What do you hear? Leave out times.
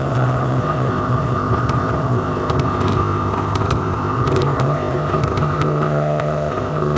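Snowmobile engine running steadily under way.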